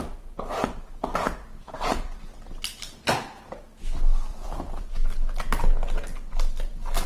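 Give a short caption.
Plastic shrink wrap crinkling and tearing as it is handled and pulled off sealed trading-card boxes, with the cardboard boxes knocking and sliding against each other in a rapid, irregular string of crackles and taps.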